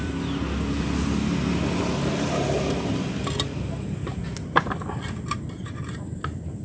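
Low rumble of a motor vehicle running that fades after about three seconds, then scattered sharp clicks and one louder knock as a porous coral rock is lifted and handled over a concrete bonsai tray.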